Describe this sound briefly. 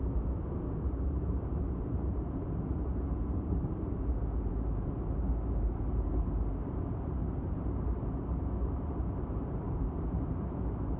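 Car road noise heard from inside the cabin: tyre and engine rumble.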